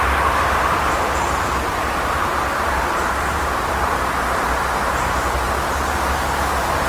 By main gates at Purcell School
16 August, 10:07